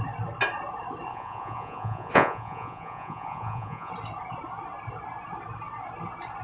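Metal spatula clinking and scraping against a stainless steel wok while stir-frying vegetables, with three sharp clinks, the loudest about two seconds in.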